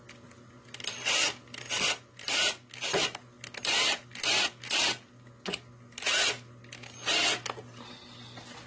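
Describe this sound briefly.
Cordless drill driving a screw through a metal hoop into a wooden slat of a fruit press basket, in about ten short trigger bursts with brief pauses between them. A steady low hum runs underneath.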